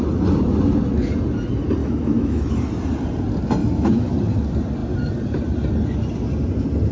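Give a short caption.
Intermodal freight train's container well cars rolling past: a steady low rumble of wheels on rail, broken by scattered sharp clanks and wheel clicks.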